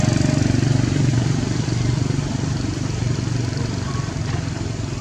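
A vehicle engine idling, a steady low hum that fades slightly toward the end.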